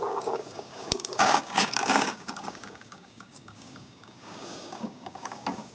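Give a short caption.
Handling and scraping of a plastic splash shield.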